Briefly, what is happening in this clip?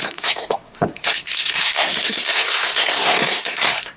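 Foil wrappers of Topps Bowman Draft Jumbo card packs crinkling as they are handled and torn open by hand, in three long bursts with short breaks.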